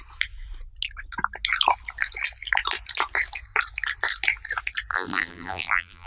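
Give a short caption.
A cat eating soft chicken breast puree close to a microphone: rapid, wet chewing and mouth clicks in dense runs.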